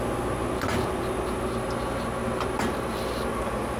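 Manual toggle clamps on a steel welding jig snapping shut twice, about two seconds apart, each a sharp metallic clack. A steady low shop hum runs underneath.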